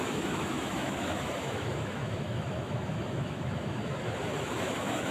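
Steady rush of a fast river running through rocky whitewater rapids.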